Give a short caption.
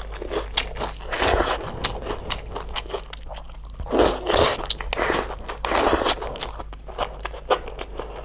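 A person biting and chewing crispy fried food: repeated crunches.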